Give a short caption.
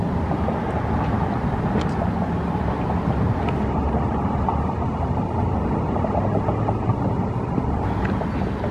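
Steady low outdoor rumble of background noise, such as distant traffic; no siren is sounding.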